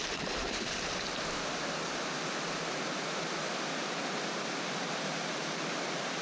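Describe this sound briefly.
River water rushing steadily over and below a small weir.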